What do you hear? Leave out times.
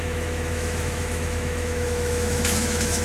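Heavy diesel engine running steadily as a backhoe tows a trailer that is stuck in mud.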